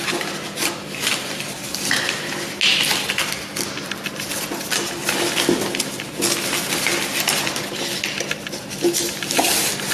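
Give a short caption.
Sheet of paper being folded and creased by hand on a tabletop: irregular rustling and crinkling with small scrapes and taps as the folded points are pressed down.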